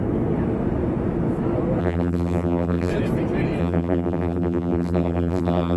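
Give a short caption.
Steady, loud cabin noise inside a small passenger airliner, with faint murmured conversation of passengers over it.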